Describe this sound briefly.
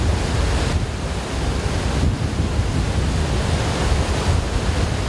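Loud, steady rushing of a large volume of released water pouring down a concrete dam spillway, with a heavy low rumble.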